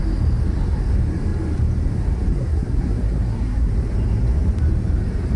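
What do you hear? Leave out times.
Wind buffeting the microphone, a loud, steady low rumble throughout.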